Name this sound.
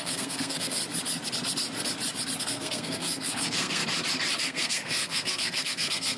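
sanding block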